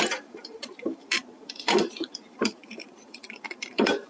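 Small irregular clicks and ticks of a halogen bulb and its wire retaining clip being worked by hand into the plastic bulb socket of a motorcycle headlight, a few sharper clicks among fainter ticks, the loudest about two seconds in. The fiddly clicking is the clip being worked to lock the bulb in place, a job that takes a little practice.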